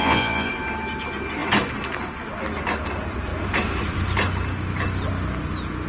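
Level-crossing warning bell of AŽD 71 crossing signals striking its last quick, ringing strokes and falling silent about half a second in, once the barriers are down. After that, a quiet stretch with a few sharp clicks and a low hum that comes in around the middle.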